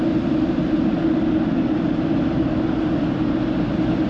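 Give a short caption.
Jet engine noise from a twin-engine regional jet at takeoff thrust as it rolls, lifts off and climbs away. A steady tone holds throughout, and the level stays even.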